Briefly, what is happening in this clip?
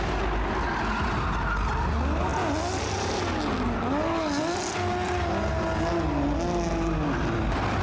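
Two drift cars sliding in tandem.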